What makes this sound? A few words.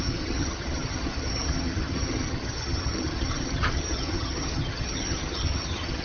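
stream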